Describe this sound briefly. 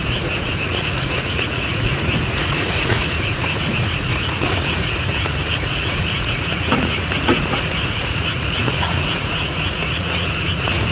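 A steady, dense chorus of calling animals, a high pulsing trill that never stops, with a few faint clicks over it.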